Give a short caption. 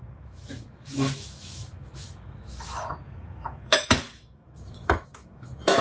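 Cooked red kidney beans tipped and scraped from a ceramic bowl into a Thermomix bowl: a few short wet sliding bursts.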